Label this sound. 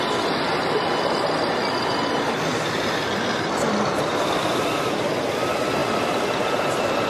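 reversing beeper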